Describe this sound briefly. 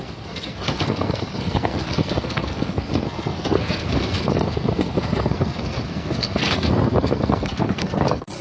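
Loud, steady wind noise on the microphone with a heavy low rumble, as when filming from a moving vehicle.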